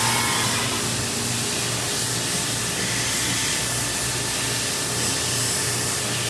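A 2000 Haas VF-6 vertical machining center milling a metal plate with an end mill: a steady hiss over a low pulsing hum, with a faint whine fading out in the first second. The sound drops off sharply near the end.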